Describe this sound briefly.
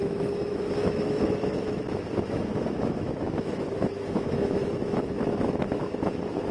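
Motorcycle engine running at a steady cruise, heard from the riding bike with wind rushing over the microphone.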